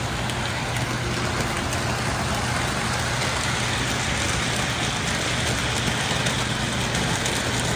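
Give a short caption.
Three-rail model trains running around the track.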